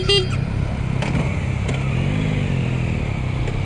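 Motorcycle engine running as the bike pulls away and gently accelerates, its note rising a little in the middle. Two short beeps sound right at the start.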